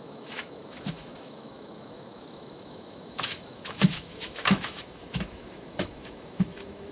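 Crickets chirping in quick pulsed trains over a steady high insect trill, a quiet night ambience. From about halfway, a series of soft knocks comes roughly every two-thirds of a second.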